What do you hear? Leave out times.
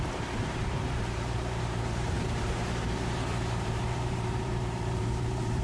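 A sailboat's engine running at a steady hum under wind buffeting the microphone and waves splashing in rough sea.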